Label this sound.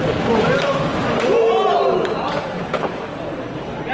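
voices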